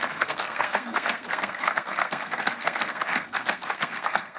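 Audience applauding, many hands clapping densely.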